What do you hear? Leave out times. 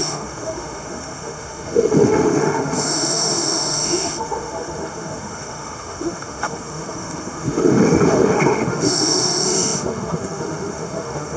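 A scuba diver breathing through a regulator underwater.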